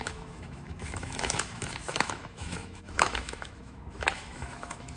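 Plastic film packaging crinkling and rustling as hands pull it open, with a few sharp crackles.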